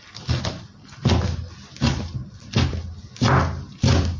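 Kitchen knife chopping washed bitter leaf on a wooden chopping board: a steady run of sharp chops, each with a dull thud of the blade hitting the board, about three strokes every two seconds.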